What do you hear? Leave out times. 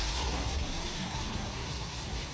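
Steady outdoor background noise.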